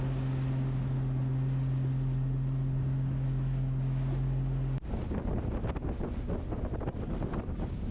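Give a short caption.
Boat engine running with a loud, steady low hum, mixed with wind and sea noise.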